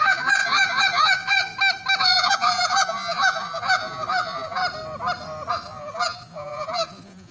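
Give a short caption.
Goose call blown in a competition calling routine.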